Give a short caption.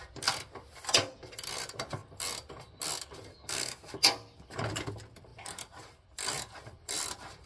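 A 9/16 ratcheting wrench clicking in quick runs as the seat-mounting bolts are tightened, with short pauses between runs.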